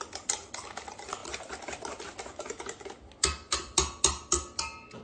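Wire whisk beating thin cake batter in a stainless steel bowl, quick scraping and clicking strokes against the metal. About three seconds in, the strokes slow and get louder, each with a light metallic clink.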